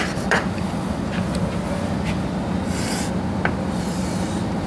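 Chalk drawing on a chalkboard: two sharp taps of chalk on the board near the start, then fainter scratchy strokes as lines are drawn, with one more tap later on.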